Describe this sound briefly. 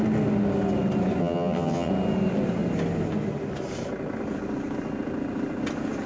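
Mercedes-Benz Citaro city bus's diesel engine running while the bus stands still.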